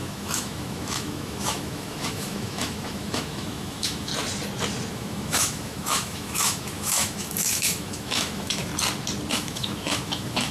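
Close-up chewing of raw fresh greens: soft scattered mouth clicks at first. About five seconds in, a raw green onion stalk is bitten, giving loud crisp crunching that thins to lighter chewing crunches near the end.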